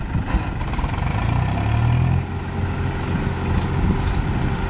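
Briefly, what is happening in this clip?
Swaraj tractor diesel engine running hard under load as it pulls a sand-loaded trolley stuck in mud.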